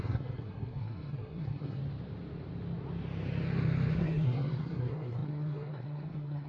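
A motor vehicle's engine running steadily, getting louder as it passes about three and a half seconds in and then fading.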